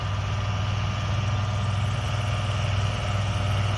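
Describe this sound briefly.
Kubota L3750 compact diesel tractor running steadily while mowing hay with a sickle bar mower, the engine sound slowly growing louder as it approaches.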